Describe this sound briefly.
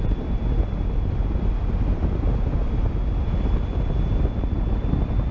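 Car driving on a gravel road at about 60 km/h: a steady rush of wind on the microphone and tyre-on-gravel road noise.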